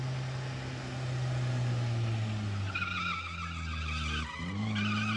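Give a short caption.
Holden Rodeo ute doing a burnout: engine held at high revs with the rear tyres spinning and squealing on the pad.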